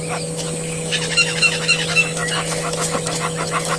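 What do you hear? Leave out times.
Egyptian geese calling.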